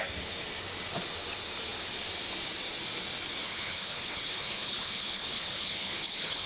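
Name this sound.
water pouring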